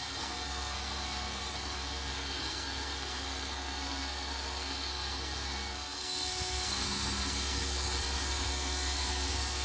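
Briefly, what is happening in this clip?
A home-made CNC milling machine is cutting an aluminium block with a carbide end mill. The spindle runs steadily and the cut gives a continuous hiss.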